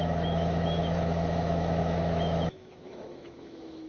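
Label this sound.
vehicle engine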